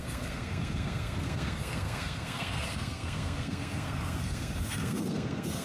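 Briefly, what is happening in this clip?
Ford F150 pickup's 5.8 L V8 running, a steady low rumble with scattered rattles and knocks.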